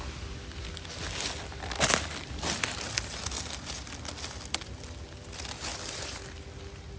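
Dry fallen leaves rustling and crackling in irregular bursts as a hand pushes through the leaf litter around a mushroom, with one sharp click about four and a half seconds in.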